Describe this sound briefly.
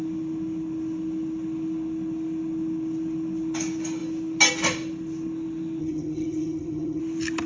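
Air fryer running with a steady hum, broken by a few sharp knocks and clicks.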